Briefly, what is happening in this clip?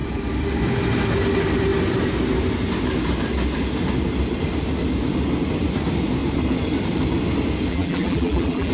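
Electric-hauled freight train of flat wagons loaded with long rails passing close by, a steady rumble with wheels clacking over the rail joints.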